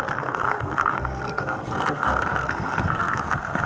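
Steady vehicle-like running noise as a plastic toy dump truck moves along a concrete ledge.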